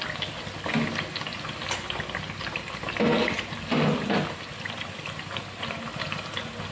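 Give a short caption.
Cassava fritters deep-frying in hot oil in a wok: a steady fine sizzling and crackling while they are lifted out with tongs.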